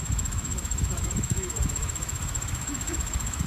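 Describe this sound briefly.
Steady high-pitched insect trill, like crickets, over a low uneven rumble.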